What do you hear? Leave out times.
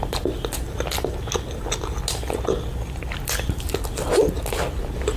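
Close-miked chewing and biting of mouthfuls of rice and curry eaten by hand, with many wet mouth clicks and smacks.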